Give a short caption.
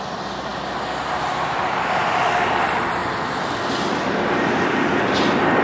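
Airbus A330-300 airliner's Rolls-Royce Trent 700 turbofans at takeoff thrust as it climbs out and passes overhead.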